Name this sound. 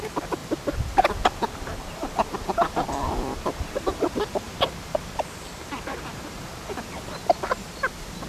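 chicken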